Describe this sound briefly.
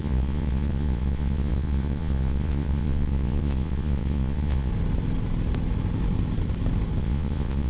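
Motorcycle engine running steadily at cruising speed, with heavy wind rumble on the microphone.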